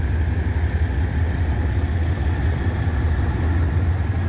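Diesel locomotive engine running close by, a steady deep drone with a thin steady whine above it, as the locomotive moves slowly past.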